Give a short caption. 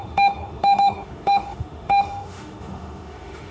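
ATM keypad beeps.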